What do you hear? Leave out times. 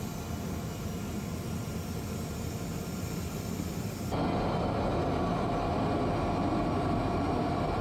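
Jet aircraft in flight, heard from the chase plane: steady engine noise and rushing air. The sound changes abruptly at cuts.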